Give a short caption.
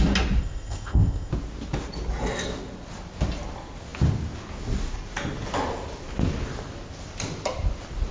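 Elevator doors being worked at a floor stop.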